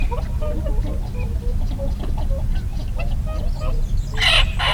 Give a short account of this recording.
teal call soundscape ... dpa 4060s clipped to bag to zoom f6 ... folly pond hide ... bird calls from ... snipe ... redwing ... whooper swan ... shoveler ... mute swan ... moorhen ... wigeon ... barnacle geese ... pink-footed geese ... time edited unattended extended recording ... background noise ...